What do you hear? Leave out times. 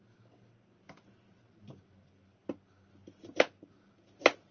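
Kitchen knife cutting apples on a cutting board.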